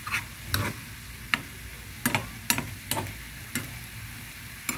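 Spatula scraping and knocking against a coated frying pan as diced pork, liver and green beans are stirred, in irregular strokes about every half second. A faint steady sizzle from the pan runs underneath.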